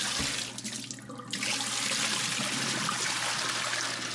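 Cloudy lime rinse water being poured out of a bowl of cut pumpkin into a stainless steel sink, splashing steadily onto the drain. The flow dips briefly about a second in, then runs on.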